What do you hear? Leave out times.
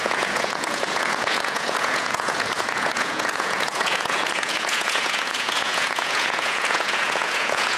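Audience applauding, a steady, unbroken round of clapping.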